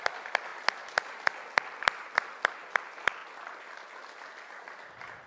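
A congregation applauding, with one person's loud, sharp claps close to the microphone at about three a second. The close claps stop about three seconds in, and the crowd's applause dies away near the end.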